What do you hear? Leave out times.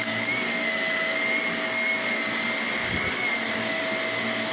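Upright vacuum cleaner running steadily while vacuuming carpet, its motor whine wavering slightly in pitch.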